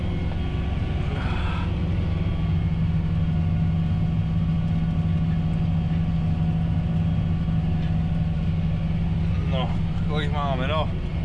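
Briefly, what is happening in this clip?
John Deere tractor's diesel engine running steadily under load while pulling a Horsch seed drill, heard from inside the cab as an even, low drone.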